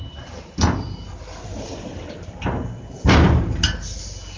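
Sheet-metal cabinet door on the base of a desktop fiber laser marking machine being handled and shut: a few knocks, then one loud slam a little past three seconds in.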